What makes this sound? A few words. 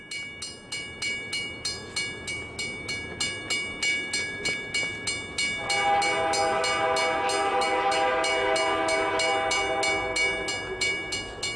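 train horn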